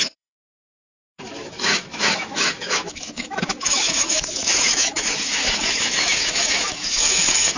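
A steady rasping noise cuts off abruptly into a second of dead silence. Then come scattered clinks and scrapes of cut steel angle-iron pieces being handled and fitted together, followed by a steady hissing noise as the corner joint is arc welded.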